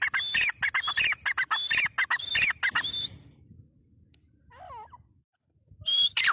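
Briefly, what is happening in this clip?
Grey francolin calling: three long bouts of rapid, sharp, high repeated notes, the first short.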